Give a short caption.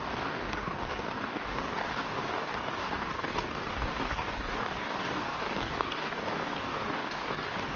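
Steady rain, pattering on an umbrella held overhead and falling on soaked grass.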